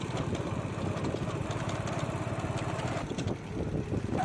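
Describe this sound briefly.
A small engine running steadily while on the move.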